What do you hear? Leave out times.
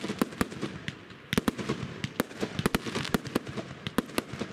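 Fireworks display: a dense, rapid barrage of bangs and crackling throughout, with swells of hissing between the reports.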